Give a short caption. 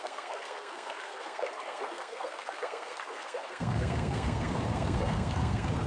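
Flowing water from a garden waterfall and rocky stream, a steady rushing and trickling.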